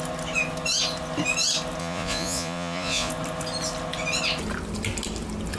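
Wet squelching of a hand rubbing jerk marinade into the skin of a raw whole turkey, about five short squishes roughly a second apart, over a steady hum that stops near the end.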